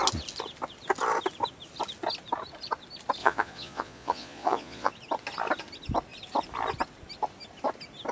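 Newly hatched chicks peeping constantly in short high chirps, with a mother hen clucking among them.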